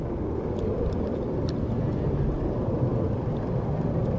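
Wind buffeting the microphone: a steady low rumble, with a few faint ticks.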